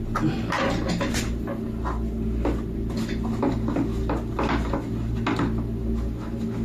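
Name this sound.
office chair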